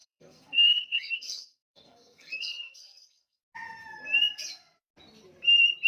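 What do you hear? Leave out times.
Sooty-headed bulbul (kutilang) singing: short whistled chirps follow one another steadily.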